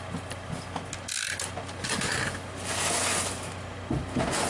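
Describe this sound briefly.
Paper and card stock handled on a craft table: several short, scratchy rustles as a paper piece is positioned and stuck down onto a handmade card.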